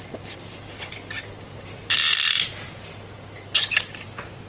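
A brief rasping rattle about two seconds in, then a shorter one near the end: handling sounds from the sequined, stone-studded trim being worked by hand.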